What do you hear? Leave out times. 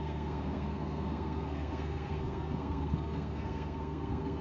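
Sailboat's engine running steadily while motoring under way.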